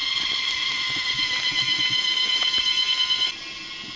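Crickets chirping: a steady high-pitched trill that grows louder and pulses in the second half. It drops suddenly to a fainter level near the end.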